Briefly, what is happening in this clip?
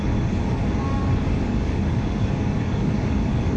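Steady hum and rush of a JFK AirTrain car standing at a station platform, heard from inside the car.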